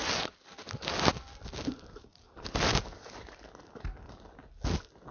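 Clear plastic bag of gummy candies crinkling in several short bursts as a hand handles it.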